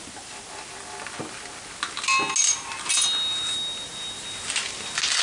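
Crankshaft of a 2.0 TSI engine being lifted out of the upside-down block: a few sharp metal clinks between about two and three seconds in, the last one ringing on briefly, then a short rustle near the end.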